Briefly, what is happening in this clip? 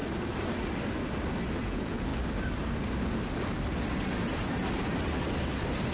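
Freight train cars rolling past close by: a steady, loud noise of steel wheels running on the rails, with the cars' trucks clacking over the track.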